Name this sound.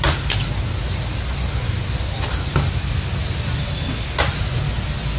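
burpees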